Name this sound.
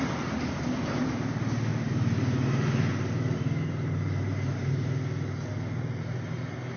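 vehicle engine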